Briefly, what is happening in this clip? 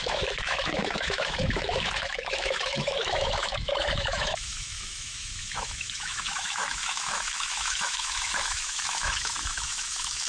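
Water running from a hose pipe into an aluminium pressure cooker pot while the contents are swished and rinsed by hand, with some low bumps from handling the pot.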